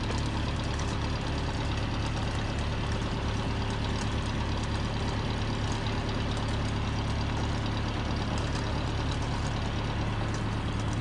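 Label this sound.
boat engine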